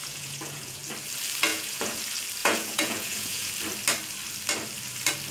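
Sliced onions sizzling as they sauté in a little hot oil in a metal kadai. A perforated metal spatula scrapes and knocks against the pan about a dozen times at an irregular pace as they are stirred.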